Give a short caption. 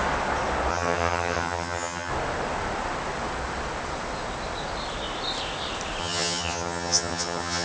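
Outdoor background noise: a steady hiss that slowly fades.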